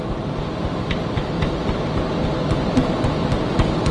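Steady shop background noise with a few faint, widely spaced clicks from a ratchet slowly turning the engine's crankshaft by hand to find top dead center.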